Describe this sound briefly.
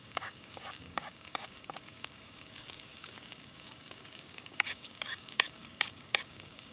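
Fried rice with webfoot octopus sizzling steadily in a pan over a portable butane stove.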